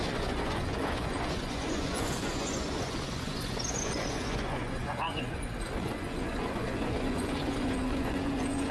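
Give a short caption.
Motorcycle riding, heard through a microphone inside the rider's helmet: a steady rumble of wind and road noise with the engine running.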